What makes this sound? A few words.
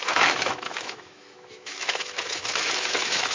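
paper bag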